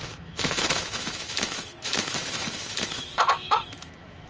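A rooster gives two short clucks in quick succession about three and a half seconds in, over faint room sound.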